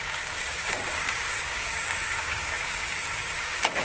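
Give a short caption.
Raw chicken pieces sizzling in hot oil in a large aluminium pot, a steady sizzle being sautéed.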